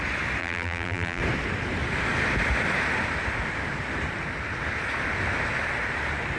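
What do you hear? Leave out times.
Strong wind buffeting the microphone over small choppy waves washing and breaking along the shore.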